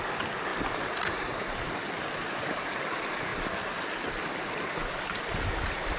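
Steady rush of a mountain creek running over rocks, with a few sharp clicks.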